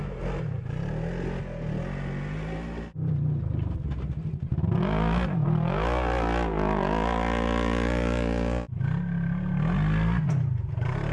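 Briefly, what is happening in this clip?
Side-by-side UTV engines revving hard as the machines climb a rocky slope, pitch rising and falling with the throttle. It is several separate runs joined by sudden cuts.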